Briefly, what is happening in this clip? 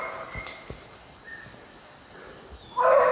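Hunting hounds baying on a paca's trail.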